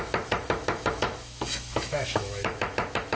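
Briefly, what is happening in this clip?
Chef's knife slicing whole mushrooms on a bamboo cutting board.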